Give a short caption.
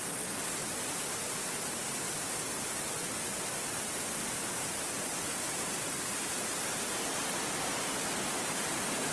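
Whitewater rushing steadily down an artificial slalom canoe channel: a loud, continuous, even rush of rapids.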